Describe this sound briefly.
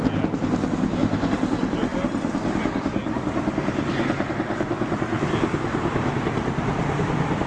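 Helicopter flying over the fire, its rotor beating in a fast, steady pulse.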